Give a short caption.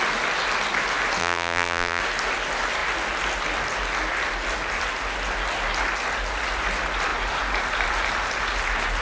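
Audience applauding in a concert hall.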